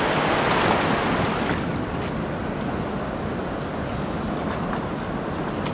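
Steady rush of a flowing canyon stream running over rocks, with a few small splashes near the end as a hooked trout thrashes at the surface.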